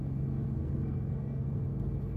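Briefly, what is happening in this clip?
Small helicopter's engine and rotor running steadily, heard from inside the cabin: a loud, unbroken drone with a strong low hum.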